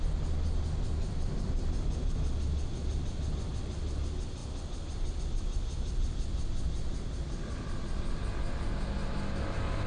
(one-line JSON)
{"title": "竹21鄉道, Guanxi Township, Hsinchu County - Under the high-speed high road", "date": "2017-09-12 12:35:00", "description": "Under the high-speed high road, Traffic sound, Cicadas, Bird call, Binaural recordings, Sony PCM D100+ Soundman OKM II", "latitude": "24.79", "longitude": "121.12", "altitude": "141", "timezone": "Asia/Taipei"}